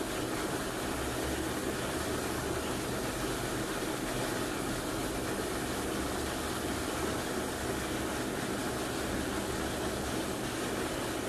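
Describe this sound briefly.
Electric water pump running steadily, an even mechanical hum and rush with a faint steady whine, unchanging throughout.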